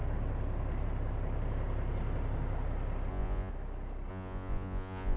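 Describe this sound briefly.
A lobster boat's engine running with a steady low drone.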